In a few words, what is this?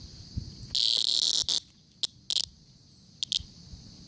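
cicada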